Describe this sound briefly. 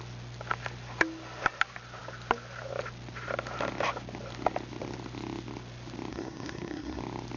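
Kitten purring right at the microphone: a steady low, rough purr, with scattered sharp clicks and rubbing noises from fur and handling.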